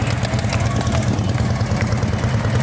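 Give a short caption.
Single-cylinder two-stroke Lanz Bulldog tractor engine running with a steady, rapid thumping beat.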